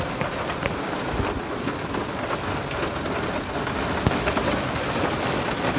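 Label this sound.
rain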